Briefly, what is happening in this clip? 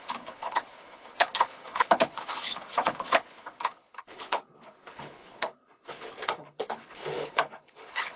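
Irregular clatter and knocks of steel pipe clamps and wooden boards being handled on a workbench: metal clanks of the clamps and hollow wooden knocks as pieces are moved and set down.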